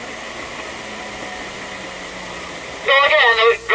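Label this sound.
voice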